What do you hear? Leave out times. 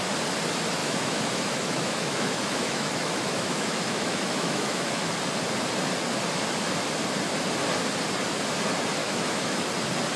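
Waterfall in spate, its muddy floodwater crashing down a cliff face: a steady, unbroken rush of falling water.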